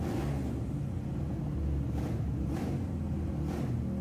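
Motorcycle's air-cooled single-cylinder engine running, revved up in short blips about four times.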